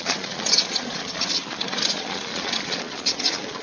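Walk-behind lawnmowers being pushed fast across a dry lawn: a steady mechanical noise with scattered light clicks.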